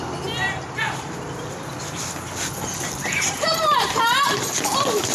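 High voices calling out down the street, briefly about half a second in and then louder from about three and a half seconds in, over a low steady rumble.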